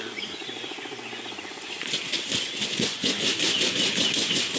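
Downed wild turkey flopping, its wings beating fast and evenly. From about two seconds in the beats turn into sharp, loud hits, about five a second, growing stronger.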